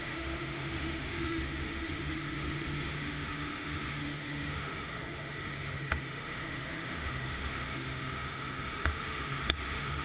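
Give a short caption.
Snowmobile engine running under way, heard close from the machine itself.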